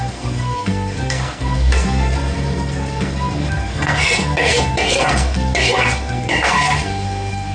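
A spatula stirring prawns and cauliflower through a simmering curry gravy in a metal kadai, with a light sizzle. From about four seconds in, a run of about six loud scrapes and knocks of the spatula against the pan's metal side.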